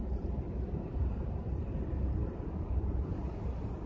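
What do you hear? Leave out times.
Wind buffeting the microphone: an uneven, gusting low rumble with a steady rushing haze.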